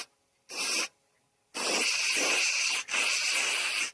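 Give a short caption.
Aerosol spray-paint can.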